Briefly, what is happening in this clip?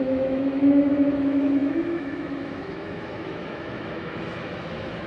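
Cessna UC-35D Citation Encore's twin turbofan engines at taxi power: a steady jet hum as the aircraft rolls along the taxiway.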